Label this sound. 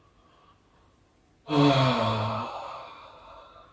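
sigh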